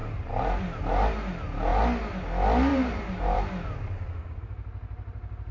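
A 2016 Honda CBR250RR's 250 cc parallel-twin engine idling and being blipped with the throttle five times in quick succession, each blip a short rise and fall in revs, before it settles back to a steady idle. The seller calls the engine smooth.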